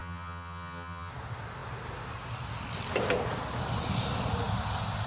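Mountain bike tyres rolling and crunching over packed dirt as the bike passes close, the loudest crunch about three seconds in, followed by a rushing hiss. A steady low wind rumble on the microphone runs underneath.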